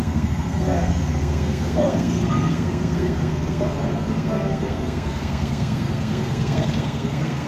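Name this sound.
vehicle engine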